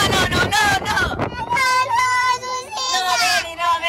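A voice talking, then from a little before two seconds in a very high-pitched voice singing in drawn-out, wavering notes.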